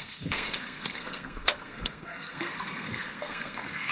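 Cast with a spinning rod: a brief swish as the line pays out, a sharp click about a second and a half later, then faint water lapping and trickling.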